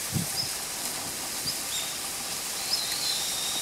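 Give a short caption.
Male long-tailed rosefinch giving its call.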